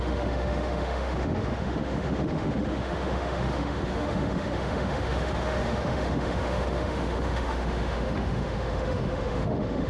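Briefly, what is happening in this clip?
A car driving along a wet asphalt country road, heard from inside the cabin: a steady low rumble of engine and tyres under an even road hiss.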